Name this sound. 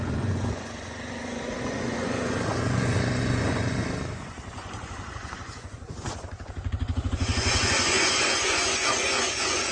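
ATV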